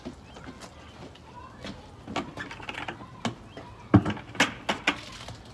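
Hand car washing: a long-handled wash brush scrubbing an SUV's side, then a red plastic bucket being handled, with irregular clacks and knocks. The loudest knocks come just after four seconds and around five seconds.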